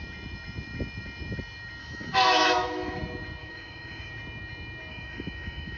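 A Tasrail diesel locomotive's horn sounds one short blast of about half a second, about two seconds in. Under it the level crossing's warning bell rings steadily with a regular pulse.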